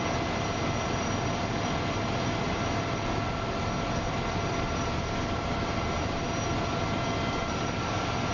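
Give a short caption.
A steady mechanical hum and rushing noise with a constant whine, like motors running at an even speed.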